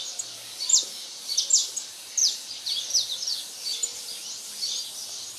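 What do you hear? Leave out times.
Dawn chorus of many small birds chirping and twittering rapidly and high-pitched, with a few short whistled notes gliding up and down.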